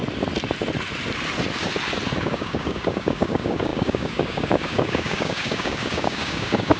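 Wind buffeting the microphone of a bicycle-mounted camera at about 30 km/h, over the steady hiss of tyres on a wet road. Many small irregular taps run through it.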